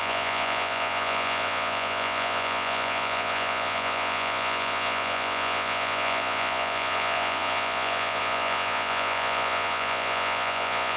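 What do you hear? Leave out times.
Steady, unchanging mechanical hum with hiss, the same throughout, with no separate events.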